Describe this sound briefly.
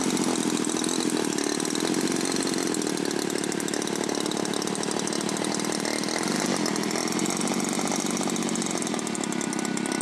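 The propeller engine of a large-scale radio-controlled Cessna runs steadily at low throttle while the model taxis.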